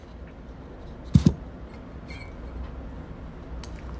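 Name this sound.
frying, dishes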